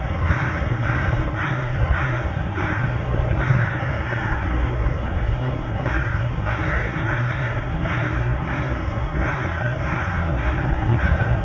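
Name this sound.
bird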